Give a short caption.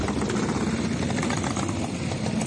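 A pre-war vehicle's engine running steadily at an even speed, loud throughout.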